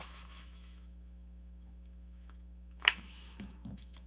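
A sheet of paper rustling as it is folded in half and smoothed flat by hand, with one short sharp crisp sound about three seconds in and light rustling again near the end.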